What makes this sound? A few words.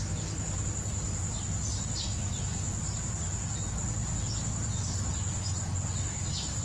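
insect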